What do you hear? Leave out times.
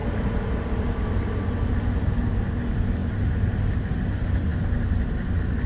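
Small boat outboard motor running at idle.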